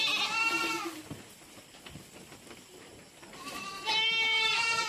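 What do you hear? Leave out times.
Goats bleating.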